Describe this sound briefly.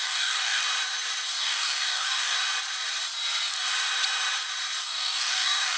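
Circular saw with a panel-sizing blade cutting decor-coated board into strips, a steady sawing noise that does not let up.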